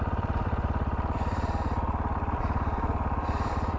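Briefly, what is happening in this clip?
KTM 525 XC quad's single-cylinder four-stroke engine.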